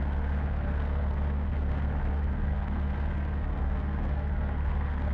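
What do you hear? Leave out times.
Zetor 7011 tractor's four-cylinder diesel engine running steadily under way, heard from inside the cab as a deep, even drone.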